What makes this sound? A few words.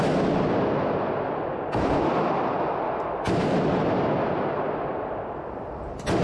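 rifle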